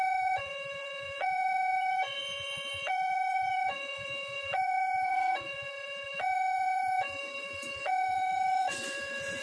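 Railway level-crossing warning alarm sounding its two-tone signal, switching back and forth between a higher and a lower tone, each held for under a second, to warn that a train is coming. Near the end the noise of an electric commuter train rolling onto the crossing rises under it.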